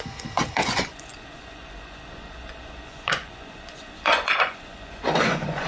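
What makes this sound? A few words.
cleaver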